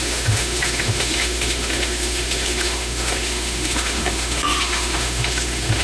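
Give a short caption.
Pork sizzling and frying in a pan as it browns in its own rendered fat, the broth having cooked off.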